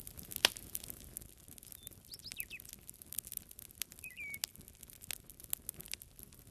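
Wood fire crackling with scattered sharp pops, one louder pop near the start. A small bird gives a few quick chirps about two seconds in and a short whistled call just past four seconds.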